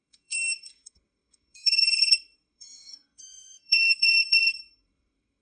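JHE20B Finder Lipo-beeper's piezo buzzer sounding shrill, high beeps as the quad's LiPo battery is plugged in. There is one short beep, then a fast warbling beep, then three loud beeps near the end. Between them come quieter stepped tones of changing pitch, typical of the motors' ESC power-up tune.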